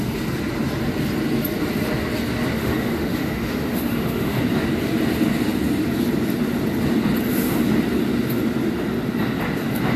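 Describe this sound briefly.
New York City subway train running beside an elevated station platform.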